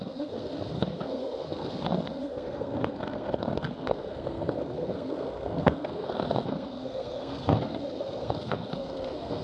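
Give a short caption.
Plarail battery-powered toy train running on plastic track, its small electric motor whirring steadily, heard from on board.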